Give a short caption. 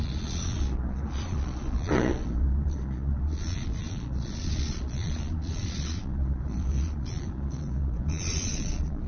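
Copic W2 marker's chisel nib rubbing across Bristol paper in many short strokes, a soft hissing scrape that starts and stops with each stroke, over a low steady hum.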